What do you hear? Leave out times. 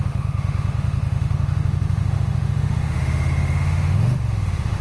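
Indian Pursuit's V-twin engine idling, heard at the exhaust muffler as a steady low pulsing.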